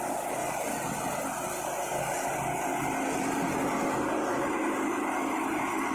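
Riding lawn mower engine running steadily as the mower drives across the grass.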